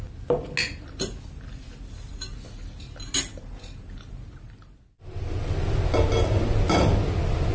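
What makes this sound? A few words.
spoon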